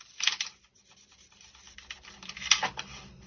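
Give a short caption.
Brush tip of an alcohol marker scratching across a sheet of vellum in short, separate strokes.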